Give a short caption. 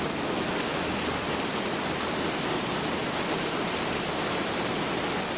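Shallow, rocky stream rushing over stones: a steady, unbroken noise of running water.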